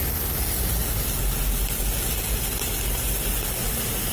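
Pork pieces sizzling on a round grill grate, a steady hiss with a few sharp pops of fat about two, three and three and a half seconds in.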